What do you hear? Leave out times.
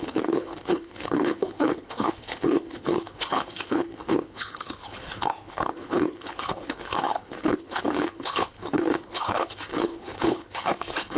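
Hard clear ice cubes being bitten and chewed close to a clip-on microphone: a rapid, unbroken run of sharp crunches and cracks.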